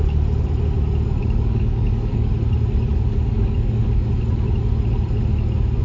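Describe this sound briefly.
Car engine and road noise at a steady cruise, heard from inside the cabin, with a deep low drone that stays even throughout.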